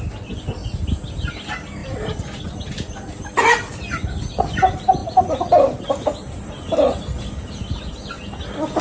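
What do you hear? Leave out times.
A flock of young chickens clucking and peeping as they peck feed from bare dirt, with many short overlapping calls. A few sudden louder sounds stand out.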